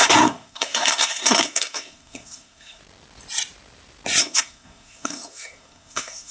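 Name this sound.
booster pack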